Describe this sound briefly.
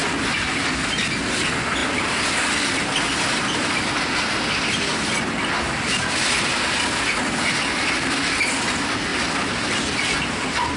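Freight train of covered silo tank wagons rolling steadily past: continuous wheel-on-rail noise with irregular clicks.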